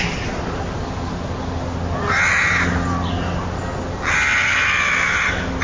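Crow cawing three times in harsh, rasping calls: a short caw a couple of seconds in, a longer drawn-out caw about four seconds in, and another just at the end.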